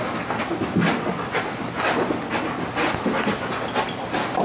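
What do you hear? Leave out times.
A dog panting softly as it plays with a ball.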